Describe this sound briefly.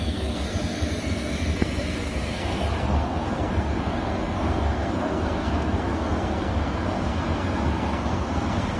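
Fan-type snowmaking gun running: a steady rushing noise with a deep rumble beneath.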